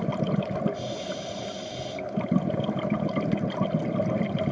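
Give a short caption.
Underwater reef ambience heard through a camera's waterproof housing: a steady muffled hiss with a fine, continuous crackle.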